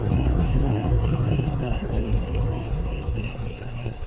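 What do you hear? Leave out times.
Night ambience of crickets chirping steadily: one insect with a continuous high pulsing trill and another with a lower chirp repeating, over a low hum.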